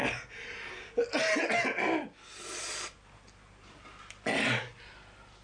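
A man coughing hard from the burn of a just-eaten ghost chili pepper: one cough at the start, a quick run of coughs about a second in, a hissing breath out, then one more cough near the end.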